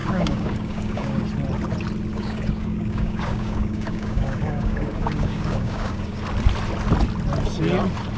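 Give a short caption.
Wind buffeting the microphone and water lapping against a fishing boat's hull.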